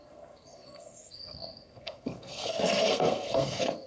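Rustling and scraping of food being handled at a table, with a couple of sharp clicks, getting louder in the second half. Small birds chirp faintly in the first half.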